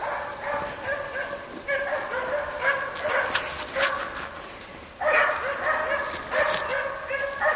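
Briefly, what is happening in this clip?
Spitz hunting dogs barking in quick strings with short pauses, the bay barking of dogs working a badger.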